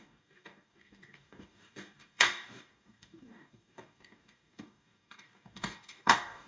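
Plastic square building tiles clicking and knocking against each other as a cube net is folded up into a cube, with two sharper clacks about two seconds in and again near the end.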